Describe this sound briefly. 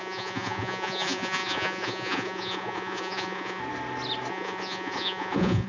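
Electric screw (cone) log splitter running with a steady hum as its threaded cone bores into pine rounds, with crackling and several loud cracks as the logs split apart.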